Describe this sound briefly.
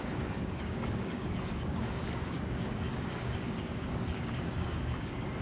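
Steady, low rumble of wind on the microphone over faint water sounds from wading in shallow water.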